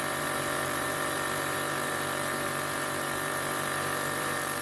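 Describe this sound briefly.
Bairan STW120P waste-oil burner starting up: its blower motor and air pump come on suddenly and run with a steady hum.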